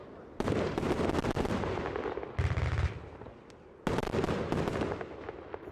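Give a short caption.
Evolution Fireworks Mega Willows 108-shot, 30 mm compound firework cake firing.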